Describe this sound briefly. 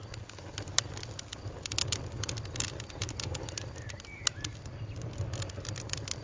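Wood fire burning in a fireplace.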